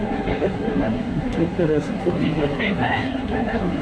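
Indistinct voices talking, with no clear words.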